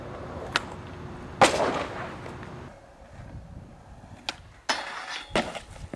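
Skateboard on pavement: wheels rolling, with a sharp click and then a loud clack about a second in. Near the end, several sharp board hits come as a skater rides down past a stair set and lands.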